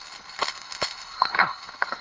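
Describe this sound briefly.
Scattered sharp clicks and metal taps from a screwdriver working on an outboard motor's housing.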